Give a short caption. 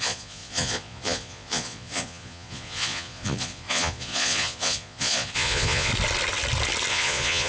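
A hoe chopping and scraping rapidly into stony soil.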